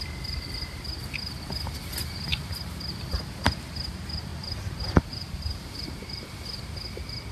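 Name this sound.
cricket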